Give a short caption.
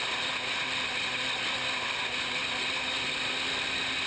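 Open 500cc micro sprint car's engine running at racing speed, heard from the cockpit, with a steady loud rush of wind noise.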